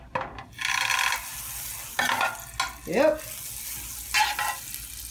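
A pat of butter sizzling as it melts and foams in a hot nonstick frying pan while a knife pushes it around. The sizzle sets in about a second in and holds steady, with a few short scrapes of the knife on the pan.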